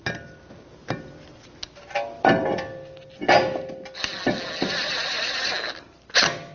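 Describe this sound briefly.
Ratchet with a T40 Torx bit tightening the screw that holds a brake rotor to the hub: several sharp clicks and knocks.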